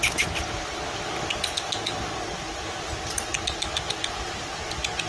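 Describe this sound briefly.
Small, high clicks and squeaks from 3.5-week-old Cane Corso puppies, coming in short clusters over a steady fan hum.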